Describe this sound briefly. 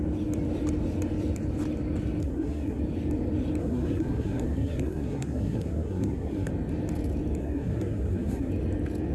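Steady low engine drone with a constant hum, from a distant motor.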